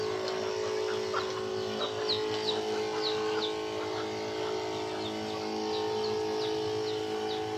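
Chicks peeping in quick, high, falling chirps over a steady hum.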